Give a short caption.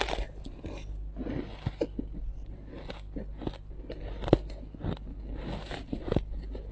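Close-up chewing and crunching of purple shaved ice, a run of irregular crisp crunches.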